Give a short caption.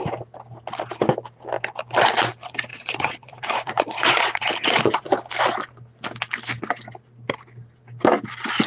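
Trading-card boxes and packs being handled and opened by hand: irregular bursts of tearing, crinkling and rustling of cardboard and wrapper, with short pauses between.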